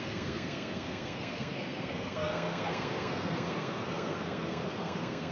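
Steady wash of breaking surf on a beach, an even rushing noise that gets a little louder about two seconds in.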